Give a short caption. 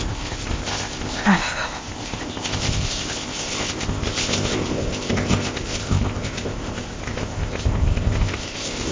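Mountain bike riding down a wet trail, heard from a chest-mounted camera: wind buffeting the microphone over the hiss of tyres on wet ground, with short rattles and knocks from the bike over rough ground.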